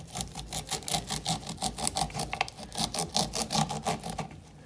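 A knife blade scraping down an ear of fresh white corn, cutting the kernels off onto a wooden cutting board. It goes in quick rasping strokes, about four or five a second, and stops about four and a half seconds in.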